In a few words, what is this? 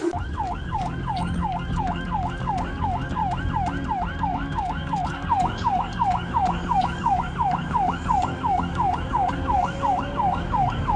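siren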